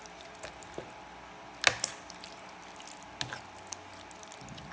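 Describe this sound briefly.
Raw chicken pieces being stirred through thick wet batter with a metal utensil: wet squishing.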